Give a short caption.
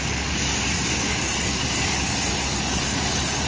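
Belt-driven McCormick-Deering threshing machine running steadily while being fed sheaves of grain, a dense mechanical din of its working parts.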